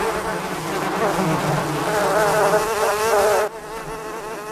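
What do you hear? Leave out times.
Buzzing of flying insects, with a wavering pitch like flies or bees in flight.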